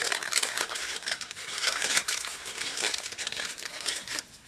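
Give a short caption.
Workshop handling noises.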